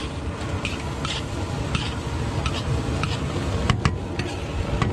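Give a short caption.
Nasi goreng sizzling in a large wok while a spatula stirs and tosses it, with frequent sharp scrapes and clinks of the spatula against the pan.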